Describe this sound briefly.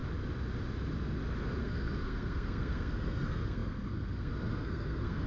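Motorcycle riding at steady road speed: wind rushing over the camera microphone, with a Honda VFR800Fi's V4 engine running underneath.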